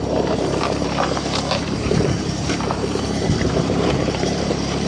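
Truck engine running steadily at a low speed, with scattered clicks and light knocks over it.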